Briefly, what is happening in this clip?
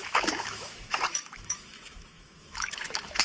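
A hooked stocked trout splashing at the water's surface close to shore, in short, irregular bursts.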